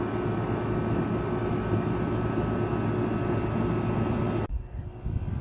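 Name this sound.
machine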